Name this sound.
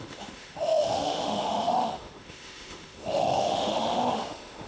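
breathing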